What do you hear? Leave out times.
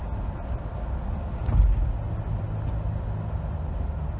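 Road and engine noise inside a moving car's cabin: a steady low rumble.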